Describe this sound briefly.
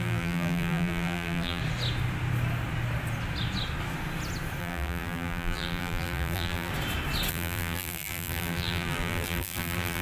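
Steady low background hum with scattered brief, high bird chirps.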